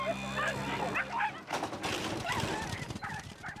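Racing whippets yelping and whining excitedly in the starting traps, a rapid run of short, high, wavering cries as they wait for the race to start.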